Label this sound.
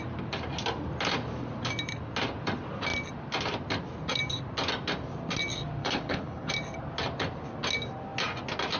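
washing machine foot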